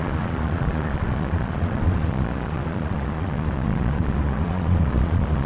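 Wind buffeting the microphone: a low, uneven rumble over a steady outdoor rush.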